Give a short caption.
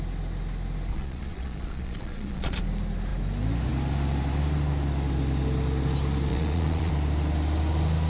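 Case IH Puma 155's six-cylinder diesel engine working under load as the tractor pulls a mounted reversible plough, heard from inside the cab.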